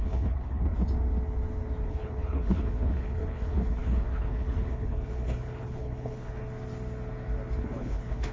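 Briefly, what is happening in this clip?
Stadler Citylink tram-train heard from inside the car as it rolls along the track. There is a heavy low rumble with two steady whining tones from its drive, and scattered sharp clicks from the wheels and the car.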